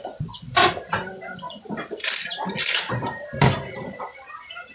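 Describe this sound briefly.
Kitchen knife cutting through a handful of papaya shoots held over a plastic basin.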